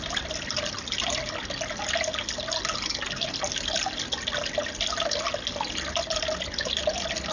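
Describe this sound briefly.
Aquarium water trickling and bubbling steadily, a dense crackle of small splashes and bubbles that does not change.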